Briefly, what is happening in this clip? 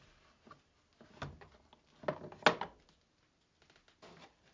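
Hands cleaning a Whirlpool front-load washing machine: a sponge or cloth rubbing and wiping around the door seal and the detergent drawer recess, with scattered clicks, knocks and rustles against the machine's plastic.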